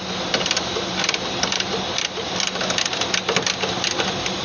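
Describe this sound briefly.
A 19 mm ratcheting box wrench clicking as it is worked back and forth to tighten a nut.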